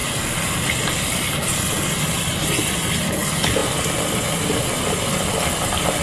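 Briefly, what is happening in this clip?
Soap-lathered hands rubbing together.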